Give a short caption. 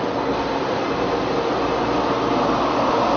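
Taiwan Railways stainless-steel commuter electric multiple unit (EMU) rolling slowly along the station platform.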